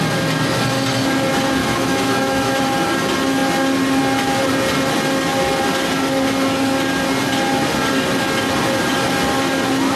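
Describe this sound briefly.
Loud, steady din of sugar cane mill machinery: a continuous machine hum with several held tones over a constant rushing noise.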